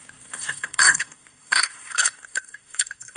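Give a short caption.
Metal clicking and clacking as a piston is rocked back and forth on its connecting rod, the gudgeon pin knocking in the smashed small-end bushing of a Foton engine's connecting rod.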